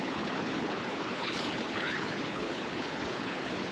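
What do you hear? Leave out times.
Yarra River flowing, a steady even rush of water.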